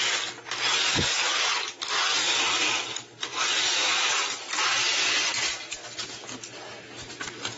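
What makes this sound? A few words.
hemming tool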